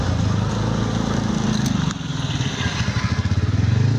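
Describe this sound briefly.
A small engine running.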